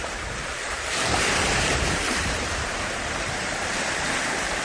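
Lake Superior waves washing in over a rocky shore, a continuous rushing surf that swells louder about a second in. Wind buffets the microphone.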